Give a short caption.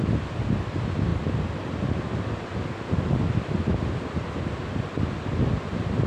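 Low, uneven rumble of air noise buffeting the microphone, pulsing in strength.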